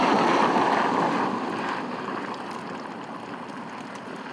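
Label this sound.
car tyres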